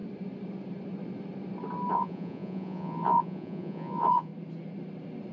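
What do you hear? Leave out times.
Steady low hum inside an airliner cabin as the plane taxis.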